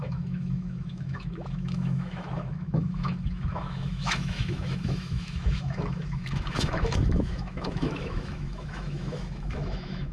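Scattered knocks, bumps and clatters of gear and a caught queenfish being handled in a small fishing boat, the camera itself being picked up and moved near the end, over a steady low hum of wind and water.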